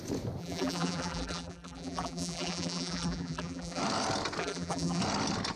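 Anchor chain being hauled in by hand over the yacht's bow roller, its steel links clanking and rattling in quick, irregular knocks until the anchor breaks free of the seabed. Wind noise on the microphone underneath.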